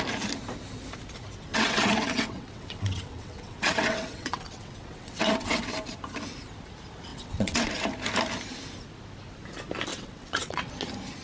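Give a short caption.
Kindling sticks being dropped and set into the steel firebox of an Ozpig wood stove.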